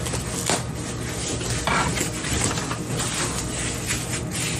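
Foam packing wrap rustling and rubbing as it is pulled off a plastic filament-dryer housing, with one sharp click a little under a second in.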